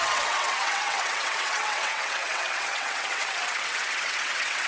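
A large studio audience applauding steadily.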